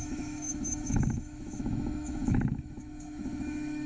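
CaMaster CNC router spindle running with a steady hum and a high whine as its bit cuts a curved profile into wood. The cutting noise swells louder about a second in and again about two and a half seconds in.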